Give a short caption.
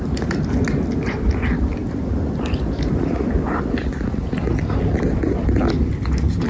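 Cat eating tuna off a plate, close up.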